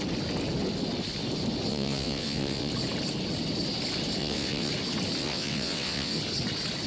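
Wind buffeting the microphone on an open seashore, a loud steady low rumble, with a steady high-pitched hiss running above it.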